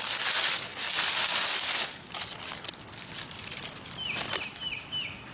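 Rustling and crunching of dry leaf litter and brush underfoot and against the body, loudest in the first two seconds, then softer. Near the end a bird calls four short, high, down-slurred notes.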